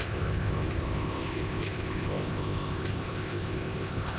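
Steady, loud rumble of street traffic and running engines, with a few faint ticks.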